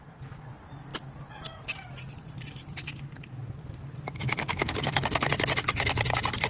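Metal spoon beating a raw egg in a plastic tub, a fast clatter of strokes starting about four seconds in that is the loudest sound. Before it, a couple of sharp taps as the egg is cracked with a knife.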